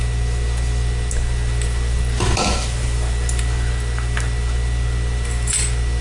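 A few faint, scattered metallic clicks and taps from a wrench being worked on a nut at the cylinder head of a Vincent V-twin engine. The loudest is a short cluster of clicks about two and a half seconds in. A low steady hum runs underneath.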